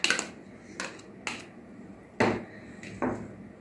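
A spoon knocking and scraping against small bowls as tomato sauce is spooned onto marinating chicken: several light knocks, the loudest about two and a half seconds in.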